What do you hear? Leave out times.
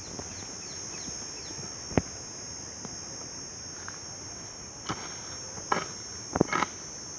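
Steel hoe blade scraping and chopping into dry soil and grass around a seedling.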